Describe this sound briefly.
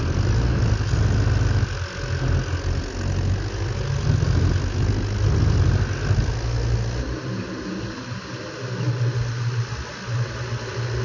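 Tractor diesel engines running, the Mahindra labouring while stuck in deep mud.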